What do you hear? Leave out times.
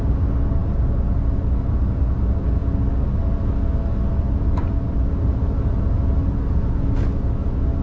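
Car ferry's engines running steadily, a low rumble with a constant hum, heard from the open deck, with a few faint clicks.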